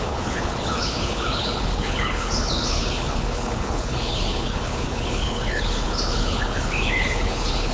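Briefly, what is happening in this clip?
Birds calling: a steady run of short, scattered chirps and whistles, with farmyard fowl among them.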